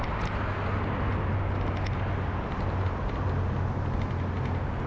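Steady rush of wind on the microphone and road noise from riding a bicycle beside passing car traffic.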